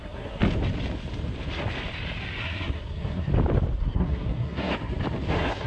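Wind rushing over a camera microphone carried down a ski run, mixed with the hiss and scrape of snowboard edges on packed snow; the rush surges and eases unevenly.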